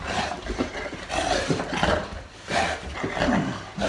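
Boerboel play-growling in a string of short bursts while wrestling with a person.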